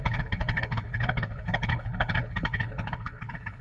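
Motorboat running at speed: the hull slaps on the water and spray splashes over the bow in many quick knocks and splashes, over a steady engine drone. It eases off near the end.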